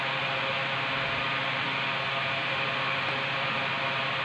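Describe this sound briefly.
Steady hum with an even hiss behind it, unchanging, like a running fan or electrical hum in a small room.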